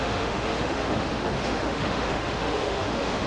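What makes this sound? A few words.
wind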